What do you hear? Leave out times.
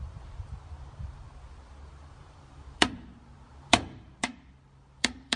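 Metal parts of an oil-bath air cleaner clicking and knocking as its steel rim is worked into place on the housing by hand.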